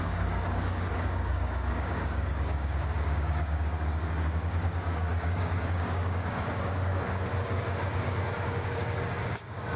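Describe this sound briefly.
Metra MP36PH-3S diesel locomotive's engine running at close range, a steady low drone, while the train starts to move.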